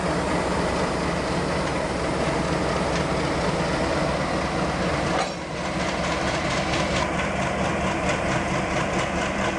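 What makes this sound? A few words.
diesel locomotive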